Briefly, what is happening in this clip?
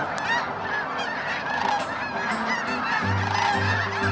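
A large flock of snow geese honking, a dense mass of many overlapping calls as birds lift off the water.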